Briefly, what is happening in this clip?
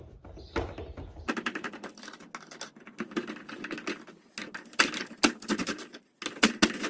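Irregular metallic clicks, knocks and rattles as hardware is worked loose and the old opener bracket is taken off a steel garage door.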